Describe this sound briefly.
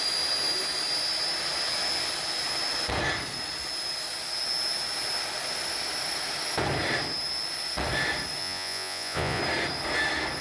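Turbine jet engines of jet-powered drag cars idling with a steady high-pitched whine. Short surges of rushing noise rise and fall about a dozen times.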